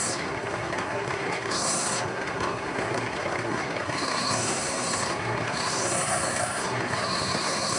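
Lapidary diamond grinding wheel running with a steady motor hum, and a high hissing grind each time the rough opal is pressed against the water-fed wheel, in several stretches of about a second or two between short breaks when the stone is lifted off.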